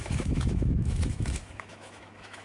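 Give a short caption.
Unboxing handling noise: a cardboard box and a clear plastic bag around a toy being handled.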